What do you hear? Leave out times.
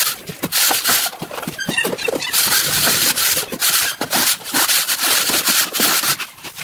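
A wooden screed board scraping across a damp sand-and-cement floor screed as it is levelled, rasping sweeps broken by frequent irregular knocks.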